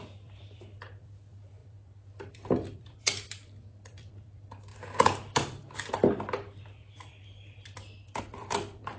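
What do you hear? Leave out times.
Clear plastic shrink-wrap crinkling and tearing as it is pulled off small cardboard product boxes, with the boxes being handled.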